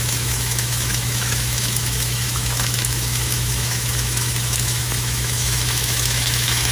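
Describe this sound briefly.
Diced onions frying in oil in a wok, a steady sizzle, with a steady low hum underneath.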